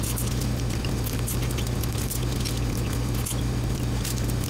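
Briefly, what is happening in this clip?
Shells of boiled shrimp and crab being peeled and cracked by hand over aluminium foil: scattered small clicks and crackles.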